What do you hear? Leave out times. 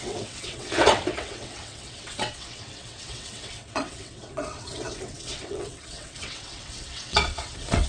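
Dishes being washed by hand in a kitchen sink: plates and cutlery clinking and knocking against each other, with water running from the tap in a few short spells.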